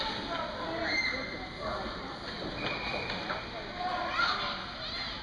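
Young children's voices chattering and calling out over one another in an indoor ice rink.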